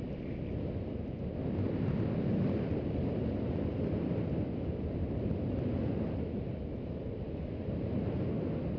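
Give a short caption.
Wind from the flight airflow buffeting an action camera's microphone, a steady low rumble that swells and eases slightly.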